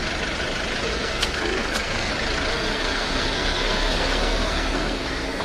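Engines of a line of police pickup vehicles running, under a steady even noise; a low steady hum comes in about four and a half seconds in.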